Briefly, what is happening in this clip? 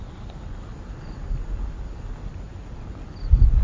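Steady high-pitched insect trill, pulsing fast.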